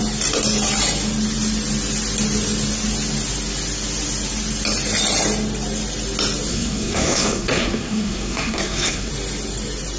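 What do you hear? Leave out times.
A spoon scraping and clinking against a metal kadai and a steel bowl as cooked dry fish and bamboo shoots are scooped out of the pan.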